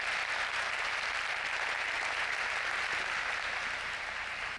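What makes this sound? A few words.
audience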